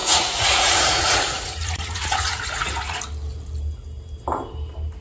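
Water poured from a bowl into a stainless steel pan, splashing for about three seconds, then quieter, with one short splash about four and a half seconds in.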